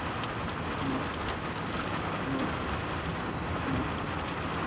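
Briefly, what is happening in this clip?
Steady road rumble and rain hiss inside a moving car driving through rain.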